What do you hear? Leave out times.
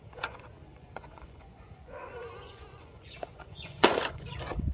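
Handling noise.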